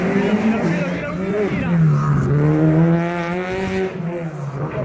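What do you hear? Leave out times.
Rally car engine revving hard on the stage, its pitch repeatedly falling and climbing as it changes gear.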